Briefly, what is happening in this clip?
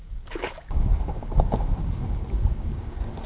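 Wind buffeting the microphone and water lapping against a fibreglass bass boat's hull, a steady low rumble.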